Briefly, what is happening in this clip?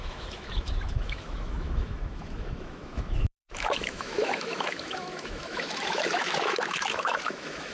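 Running water, uneven and noisy.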